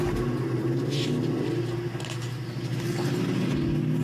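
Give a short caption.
A steady low hum with a few soft, short rustles and clicks of sketchbook pages being handled.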